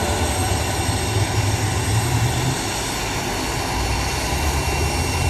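Twin turboprop engines of a CAL FIRE S-2T air tanker running steadily as it taxis, a steady whine over a low drone.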